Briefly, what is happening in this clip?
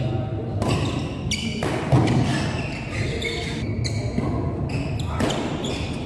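Badminton doubles rally.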